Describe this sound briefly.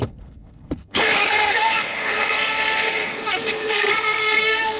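DeWalt router running at speed while it cuts along the edge of a wooden workpiece: a steady high whine with a busy, rough edge from the bit in the wood. It runs in two stretches.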